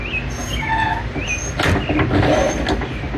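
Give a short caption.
Wild birds chirping, with a few sharp knocks and clicks from the hardware of a wooden privacy-fence gate as its bottom drop rod and top latch are worked.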